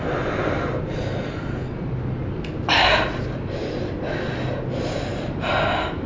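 A person breathing hard and fast through the mouth, a steady run of heavy breaths with one louder gasp about two and a half seconds in. This is panting against the mouth-burn of the extremely hot Jolo chip he has eaten.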